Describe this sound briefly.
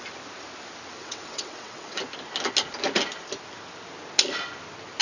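Metallic clicks and clinks of a hand-operated RCBS RC IV reloading press being cycled to point-start .224 bullets in a swaging die, with jackets and bullets clinking as they are handled.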